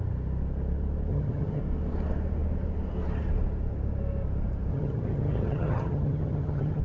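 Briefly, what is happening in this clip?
Vehicle driving along a road: a steady low rumble of engine and road noise.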